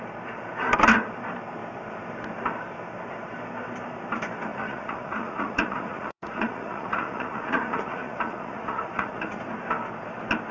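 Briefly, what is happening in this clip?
Sewer inspection camera and its push cable being pulled back out of the cleanout, a steady rattling with irregular clicks and knocks.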